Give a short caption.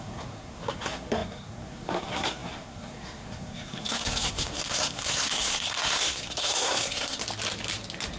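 Plastic wrapping on Bowman Chrome HTA card packs crinkling and tearing as the packs are opened by hand, with scattered small clicks of cards being handled.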